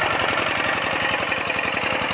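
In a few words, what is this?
tractor engine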